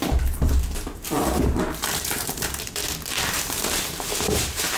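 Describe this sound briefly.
Clear plastic shrink wrap being peeled and pulled off a cardboard laptop box, crinkling and crackling throughout.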